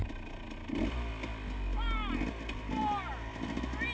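Enduro dirt bike engine idling steadily at a standstill, with a sharp click right at the start.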